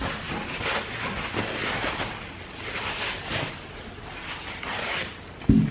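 A person chewing a bite of microwaved quiche with a soft pastry crust: irregular soft mouth noises, with a short low thump near the end.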